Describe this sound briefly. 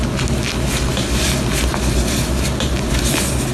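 Hand squeezing and crumbling a dried, powdery slab of Comet and Ajax scouring powder mixed with gym chalk: soft, irregular crunching and crackling as the chalky lumps break apart and fall.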